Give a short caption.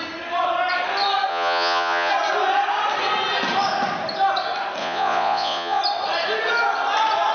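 Basketball game sounds echoing in a gym: the ball dribbling on the hardwood floor under overlapping shouts from players and the bench.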